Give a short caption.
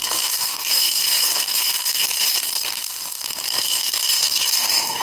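Rushing water at a waterfall pool: a loud, even hiss full of small crackling ticks, with no deep rumble and a few steady high tones running through it.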